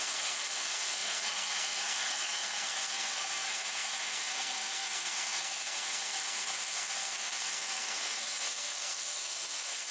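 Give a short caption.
Steam tank engine No. 30053, an M7 0-4-4T, letting off a steady loud hiss of steam.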